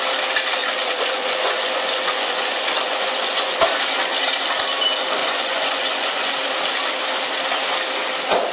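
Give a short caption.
Zato Blue Devil twin-shaft shear shredder tearing scrap steel: a loud, continuous clatter and clanking of metal pieces over a steady machine hum.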